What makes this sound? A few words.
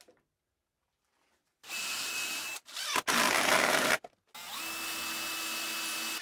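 power drill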